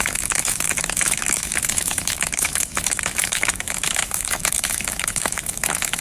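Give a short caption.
Bonfire of old scrap wood planks burning fiercely, with dense, continuous crackling.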